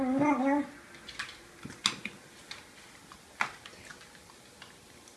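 A dog's short whine that wavers in pitch and trails off within the first second, then a handful of faint scattered clicks of dog claws on the hard floor.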